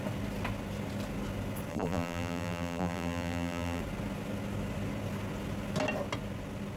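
A steady low hum over the faint simmer of a lidded pan on a gas stove. A light metallic knock comes about two seconds in, and near the end a metal frying pan clatters against the burner grate as it is gripped and moved.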